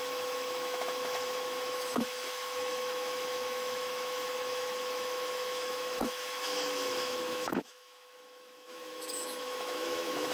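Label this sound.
lathe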